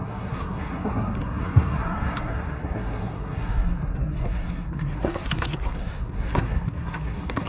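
Wind buffeting the microphone over water lapping against a small boat, with a low steady hum from about three seconds in and a few sharp ticks in the second half.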